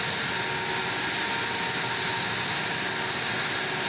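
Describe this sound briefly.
Large standby diesel generator set running steadily under load after a mains power failure, a loud constant drone with a steady hum.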